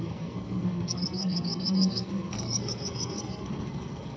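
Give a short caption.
Bulldozer's diesel engine running steadily in the background.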